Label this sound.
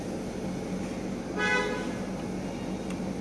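vehicle horn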